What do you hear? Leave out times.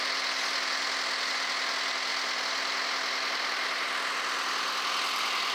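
Heavy work-vehicle engine idling steadily, an even hum with a constant low tone.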